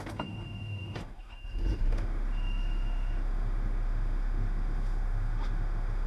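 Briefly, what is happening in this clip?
John Deere 310SG backhoe's diesel engine being started from cold: four high-pitched warning beeps from the cab.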